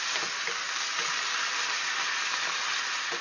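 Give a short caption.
Mixed ground pork and beef sizzling as it fries in a nonstick frying pan, stirred with a wooden spatula that makes a few faint scraping clicks.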